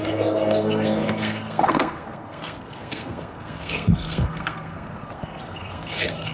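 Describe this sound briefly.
Handling noise from a solar panel being lifted off a wooden table and set down on dry leafy ground.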